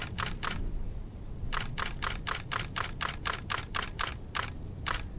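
Nikon Z6 camera shutter firing in continuous bursts: three quick frames, then a run of about fourteen at roughly four to five frames a second.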